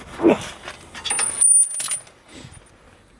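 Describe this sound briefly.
Hand tools working a brake caliper: a socket ratchet on the caliper guide bolt, with scattered metallic clinks and knocks.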